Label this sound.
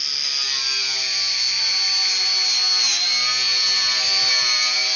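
angle grinder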